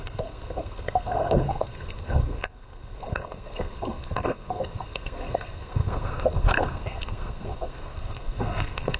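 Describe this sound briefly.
Muffled water sloshing and swirling heard from just under the surface, with a low rumble and sharp knocks and clicks scattered through, like handling bumps against a waterproof camera housing.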